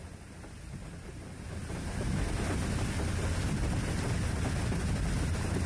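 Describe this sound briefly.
Heavy rain falling, with runoff water pouring down rocky slopes as a steady hiss.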